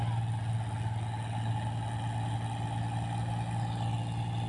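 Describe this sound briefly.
New Holland 1545 rice combine harvester working in the field: its diesel engine and threshing machinery run steadily, a constant drone with a steady higher whine over it.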